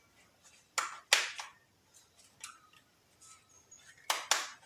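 Rubber band being stretched and wound around a foam sponge: sharp snaps and rubbing, twice a little after half a second in and three times near the end.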